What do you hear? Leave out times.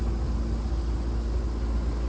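Outboard motor of a small boat running steadily at low speed, a constant engine drone over a low rumble.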